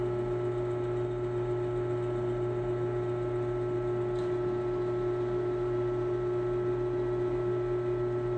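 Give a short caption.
Drill press motor running with a steady whine and hum while a 3/4-inch bit is fed through soft maple. One sharp tick late on.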